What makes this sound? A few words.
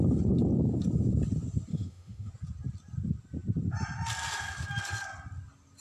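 rooster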